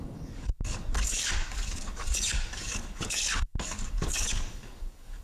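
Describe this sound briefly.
Hand plane shaving a wooden board in quick repeated strokes, each stroke a rasping swish.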